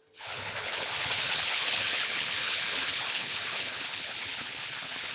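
Wet onion, garlic and ginger paste dropped into hot oil in a kadai, sizzling loudly; the hiss starts suddenly about half a second in and stays steady.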